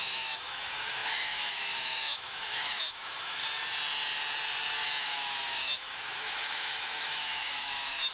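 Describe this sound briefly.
Angle grinder with a sanding disc grinding the flat of a leaf-spring steel knife blade.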